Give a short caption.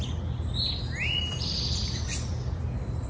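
Songbirds chirping and calling.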